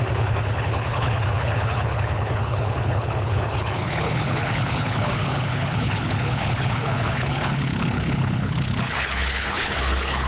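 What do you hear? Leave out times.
Boeing B-29 Superfortress's four Wright R-3350 radial piston engines running steadily and loud, propellers turning as the bomber taxis on the ground.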